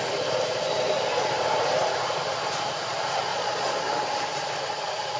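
Steady, even hiss of outdoor background noise, with no distinct event.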